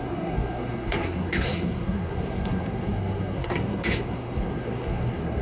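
A metal spoon clinking against a stainless-steel sauté pan as chorizo-and-nopal filling is scooped out: two pairs of short, sharp clinks, about a second in and again near three and a half seconds in. A steady mechanical hum runs underneath.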